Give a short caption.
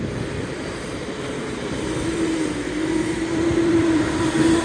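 A tram running past on its rails.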